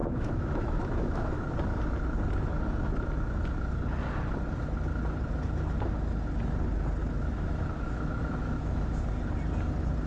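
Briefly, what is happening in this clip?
Steady engine and road rumble of a vehicle driving slowly over a rough road, with a few faint clicks and rattles.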